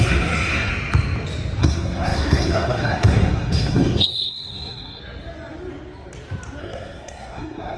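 A basketball bouncing on a hardwood gym floor amid players' voices in a large echoing hall, then about four seconds in a referee's whistle blows a short blast and the play goes quieter.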